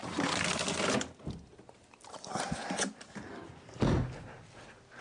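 Handling noise as a battery is lifted out of a chest freezer: a second or so of rustling and scraping, a shorter scrape near the three-second mark, then one loud thump of the chest freezer lid shutting just after four seconds.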